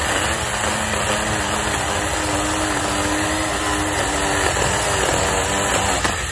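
Small 21-volt cordless mini chainsaw running, its electric motor and chain whirring at a high pitch that wavers as it works through a branch, then stopping near the end.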